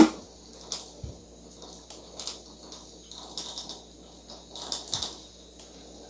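Battery-powered vibrating robot ladybug toy buzzing faintly as it skitters on its bristle legs across a wooden floor, with a sharp tap just after the start and a few light clicks as a cat bats at it.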